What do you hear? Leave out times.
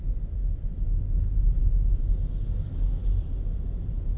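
Steady low rumble of a car's engine and tyres, heard from inside the moving car.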